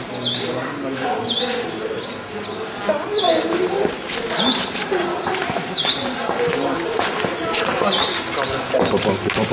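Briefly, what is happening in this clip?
Insects buzzing steadily at a high pitch.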